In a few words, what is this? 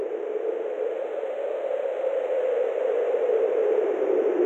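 wind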